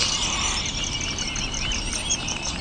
United States Minor Outlying Islands - Laysan albatross and Bonin petrel soundscape ...
Laysan albatross and Bonin petrel soundscape ... Sand Island ... Midway Atoll ... laysan calls and bill clapperings ... bonin calls and flight calls ... crickets ticking ... open lavalier mics ... warm ... blustery ...